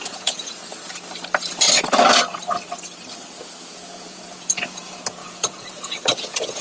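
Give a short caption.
Small tools and phone parts being handled at a repair bench.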